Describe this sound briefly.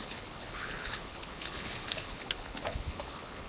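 Near quiet, with faint scattered small clicks and ticks of wires and a soldering iron being handled, over a faint steady high tone.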